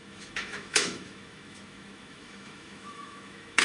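Magnets being set down around a wooden board on a CO2 laser's steel honeycomb bed, clicking sharply: two lighter clicks about half a second and a second in, and a louder one near the end. A steady low hum runs underneath.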